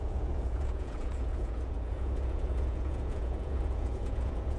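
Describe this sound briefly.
Steady low rumble of a Volvo 780 semi truck cruising at highway speed, heard from inside the cab: engine and drivetrain drone mixed with tyre noise on concrete pavement.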